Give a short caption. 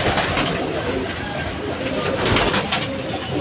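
Domestic pigeons cooing in a wire-mesh loft.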